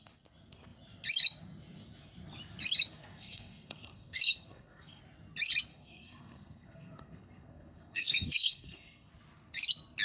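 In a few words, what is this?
lovebird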